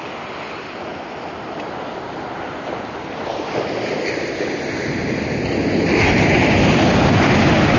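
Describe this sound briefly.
Ocean surf breaking and washing up a sandy beach, swelling and ebbing in surges.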